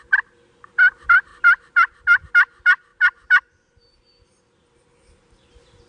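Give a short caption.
Wild turkeys calling.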